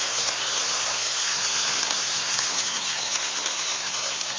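Model train passing close by: a diesel locomotive and boxcars rolling over the track with a steady rushing clatter of metal wheels on rail, full of fine rapid clicks. It grows louder as the locomotive comes past.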